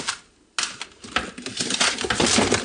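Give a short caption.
A cloth wiping and rubbing over a refrigerator's plastic inner door and walls, in irregular scrubbing strokes with brief pauses.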